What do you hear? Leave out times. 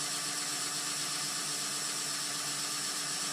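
Cordless drill running steadily at speed, drilling a pilot hole through a hydrofoil and the cavitation plate of a Suzuki 2.5 hp outboard.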